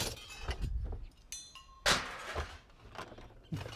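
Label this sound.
scrap metal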